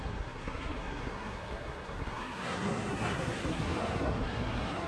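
Ocean surf breaking and foaming close around the listener in shallow water, with wind rumbling on the microphone. The wash swells louder about halfway through as a wave rolls in.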